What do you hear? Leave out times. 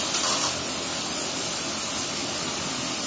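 Steady rushing of a waterfall's water, an even hiss throughout.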